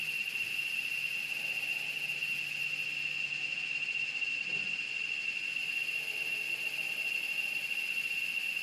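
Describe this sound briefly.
A steady high-pitched whine with a hiss above it.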